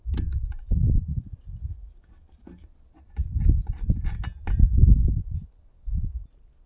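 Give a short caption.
Hands handling a chainsaw's spark plug and plug lead: sharp plastic and metal clicks with low thuds and rubbing as the plug is fitted into its boot and held to the engine for a spark test.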